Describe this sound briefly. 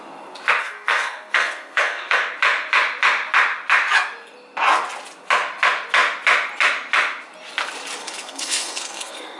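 Kitchen knife chopping pawpaw into chunks.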